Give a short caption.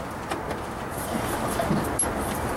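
Scattered light clicks and knocks, about half a dozen irregular taps, as tools and gear are handled under a truck.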